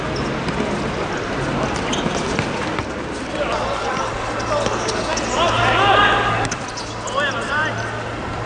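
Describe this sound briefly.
Players' short shouts and calls during a small-sided football game, with the ball being kicked and bouncing on the hard pitch, over a steady low hum.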